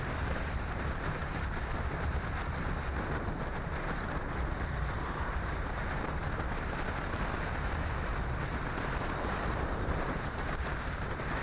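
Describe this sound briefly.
Car driving along a wet road: a steady, loud rumble of engine, tyre and wind noise.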